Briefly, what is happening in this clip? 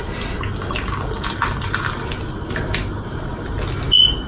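Thick chicken and chana daal poured from a saucepan into a dish.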